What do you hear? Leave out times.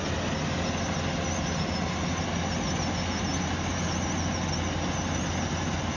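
Kubota DC-105X combine harvester's diesel engine and threshing gear running steadily under load while cutting rice.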